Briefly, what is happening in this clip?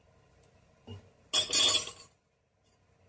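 A steel spoon scrapes and clinks in a kadai of roasted moong dal and water.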